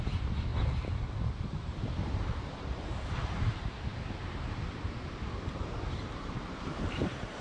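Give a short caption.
Wind buffeting the microphone over surf breaking and washing up the beach, the wash swelling louder a few times.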